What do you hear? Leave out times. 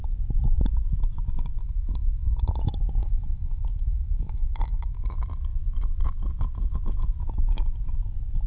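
Wet ear-licking mouth sounds on a binaural dummy-head microphone's ear.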